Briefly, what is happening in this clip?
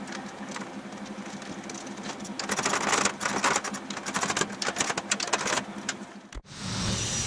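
Aluminum sheet panel rattling and clicking as it is fitted against a steel frame and fastened with clecos, over a steady hum.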